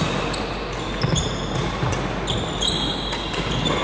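Badminton rally: sharp racket strikes on the shuttlecock about every second or so, the loudest near the end, with short high squeaks of court shoes and footsteps on the wooden sports-hall floor.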